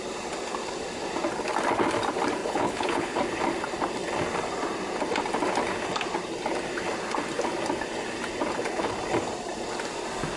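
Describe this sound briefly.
Krups 985 combination espresso and drip coffee maker running as it heats up with both sides switched on: a steady rattling noise with irregular clicks and pops.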